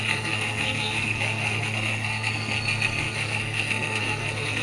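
Steady low hum with an even hiss underneath, unchanging throughout, with no distinct knocks or clicks.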